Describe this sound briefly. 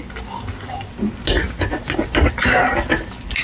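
Metal knife and fork clicking and scraping against a plate while cutting food: about half a dozen short, irregular clicks over near silence.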